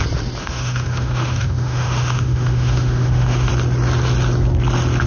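A distant combine harvester's engine humming steadily, starting about half a second in, under a rustling noise of wind and dry wheat.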